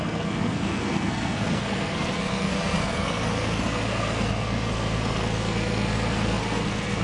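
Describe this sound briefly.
Tractor-towed vacuum road sweeper at work: a tractor's diesel engine running steadily under the even rushing noise of the sweeper's suction and brush.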